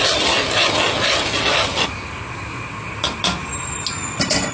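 Metal tongs scraping and rasping around the inside of a metal cooking pan for about two and a half seconds, then several sharp clicks of the tongs near the end.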